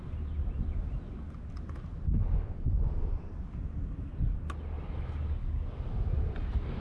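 Wind buffeting the microphone as a steady low rumble. There are two dull thumps between two and three seconds in, and a single sharp click about four and a half seconds in.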